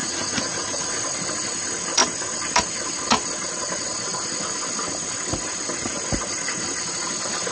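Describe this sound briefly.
Steady high-pitched insect chorus, crickets or cicadas, under a series of sharp knocks of bamboo on bamboo as rungs are fitted into the posts of a bamboo frame.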